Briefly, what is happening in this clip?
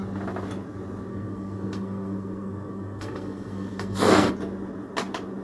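Plastic parts of a sewing machine being handled.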